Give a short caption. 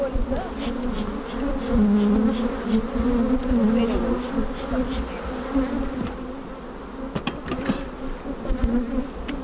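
Honeybees buzzing in large numbers around open hives: a dense, wavering drone, with scattered knocks and clicks of wooden hive frames and boxes being handled.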